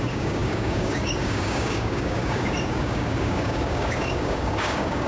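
Double-stack container train rolling past close by: a steady, loud rumble of steel wheels on the rails, with scattered clicks, short high wheel squeaks and a few clanks. Near the end the rear distributed-power diesel locomotive passes.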